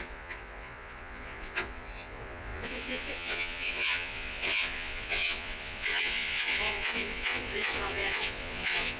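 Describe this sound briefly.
Metal spatula stirring and scraping sautéed shrimp paste (alamang) in a wok, with repeated clinks against the pan.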